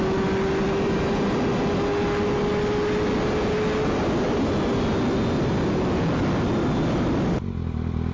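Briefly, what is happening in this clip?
Kawasaki ZX-6R inline-four engine heard from on the bike, accelerating hard through the gears.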